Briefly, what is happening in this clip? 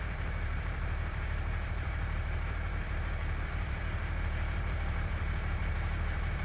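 Heavy vehicle engine idling with a steady low rumble.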